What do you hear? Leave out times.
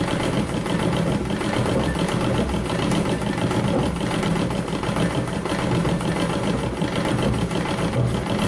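Treadle sewing machine running steadily, its needle stitching up and down fast in free-motion embroidery.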